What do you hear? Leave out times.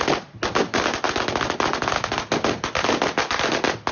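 Strings of firecrackers going off in a dense, continuous rapid crackle of bangs.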